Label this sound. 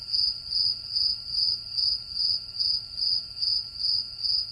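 cricket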